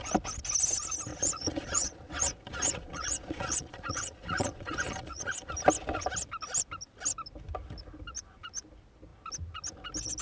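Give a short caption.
Hoopoe nestlings inside a nest box giving high, hissing begging calls in several short bouts. Between the bouts come rapid scratching and scraping as they clamber on the box walls.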